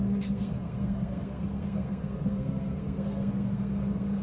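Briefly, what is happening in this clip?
Mutiara Selatan passenger train running: a steady low hum with rumble underneath and a couple of faint clicks.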